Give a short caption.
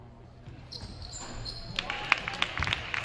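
Gym sounds around a free throw.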